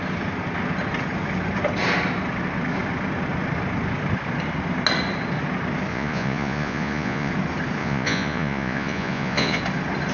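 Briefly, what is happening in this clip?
Forklift engine running steadily.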